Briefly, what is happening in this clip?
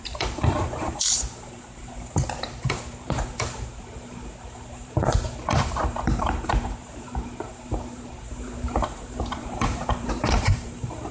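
Fingers tapping and handling a smartphone: irregular soft clicks and taps over a faint steady hum.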